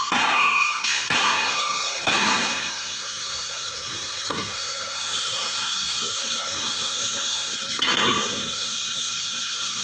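Hammer blows on a tractor's rear axle to drive the axle shaft out of its housing: three metallic strikes about a second apart in the first few seconds, each ringing briefly. After the blows comes a steady hiss, with one knock about eight seconds in.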